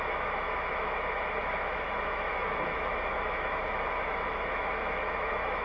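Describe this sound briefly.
Steady, even hiss and hum inside a stopped semi-truck's cab, picked up by a dash cam microphone while the truck idles.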